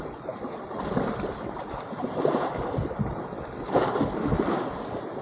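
Sea water sloshing and splashing close to the microphone in uneven surges, with some wind on the microphone.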